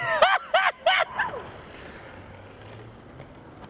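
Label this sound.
shouting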